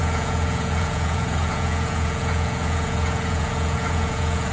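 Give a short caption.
An engine idling steadily with an even low pulse.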